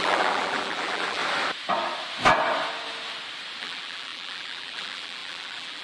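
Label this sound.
hiss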